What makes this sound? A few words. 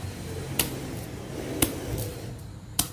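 durian husk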